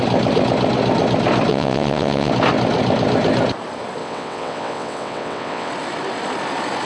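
A Chevrolet Corvette Sting Ray's V8 running steadily, heard close to its exhaust, cut off abruptly a little over halfway through. After that comes a quieter car engine, slowly getting louder as a small open sports car approaches at low speed over cobbles.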